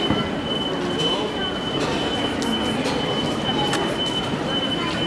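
Busy pedestrian street ambience: a murmur of many people's voices with scattered clicks and knocks, under a thin, steady high-pitched whine that runs throughout.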